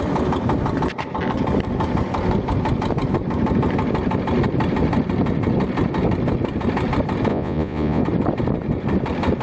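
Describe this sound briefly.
A river boat's engine running steadily and loud.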